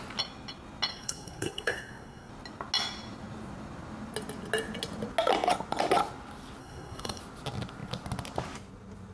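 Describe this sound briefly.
Glass kitchenware being handled, with runs of sharp clinks and knocks against glass mixing bowls.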